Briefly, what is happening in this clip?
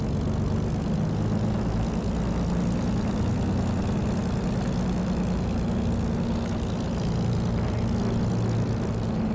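Spitfire's Rolls-Royce Merlin V12 engine and propeller running steadily at low power while the aircraft taxis, heard from the cockpit as a loud, even drone.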